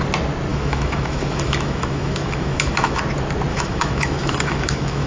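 Irregular light clicks and ticks as a bare copper ground wire is bent and hooked around the green grounding screw of a three-way switch, over a steady low hum.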